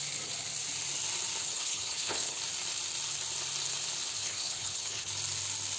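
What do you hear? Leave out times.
Fish pieces sizzling as they shallow-fry in hot oil in a kadai, a steady hiss with a metal spatula stirring them.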